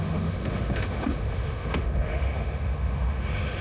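Steady low rumble of a Chevy Silverado pickup's engine idling, heard from the driver's seat, with two sharp clicks about a second and two seconds in.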